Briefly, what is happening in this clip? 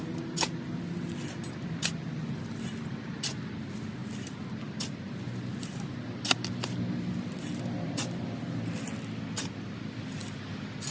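Steel shovel digging into loose soil and tipping it into a metal wheelbarrow: repeated scrapes and sharp clinks.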